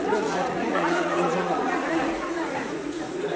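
Several people talking at once: overlapping, indistinct chatter from a small crowd.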